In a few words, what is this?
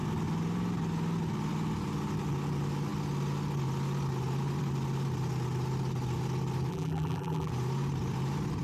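tractor engine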